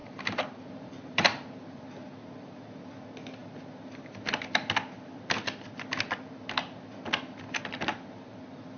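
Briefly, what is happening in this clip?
Computer keyboard typing: short bursts of keystrokes broken by pauses, with a few single sharp clicks, over a steady low hum.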